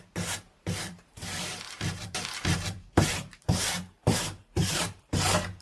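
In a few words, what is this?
wire brush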